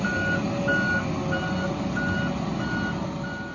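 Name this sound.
reversing alarm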